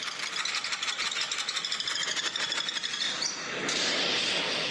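Samsung Galaxy S23 Ultra's stereo speakers playing audio loudly: a dense, rasping sound with a fast pulsing texture that turns fuller and lower about four seconds in.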